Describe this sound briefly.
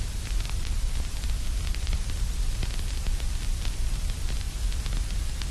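Steady white-noise static, heaviest in a low rumble, scattered with faint crackles and clicks.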